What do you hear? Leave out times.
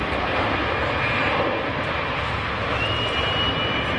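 Airbus A320 twin jet engines at takeoff power during the takeoff roll: a steady, loud rush of engine noise.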